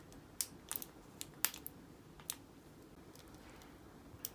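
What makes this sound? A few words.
pouring water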